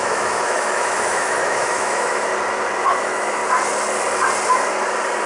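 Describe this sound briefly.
Pressure washer spraying water and foam over a car's paint: a steady hiss of the spray over the even hum of the washer's motor.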